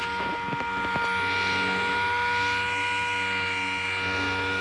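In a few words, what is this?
orbital sander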